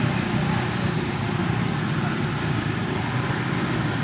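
Steady low rumbling outdoor background noise with no distinct event.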